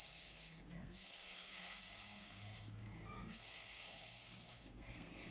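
A woman voicing the letter S's /s/ sound as three long, high-pitched hisses, "sss… sss… sss", each about a second or more long, with short breaks between.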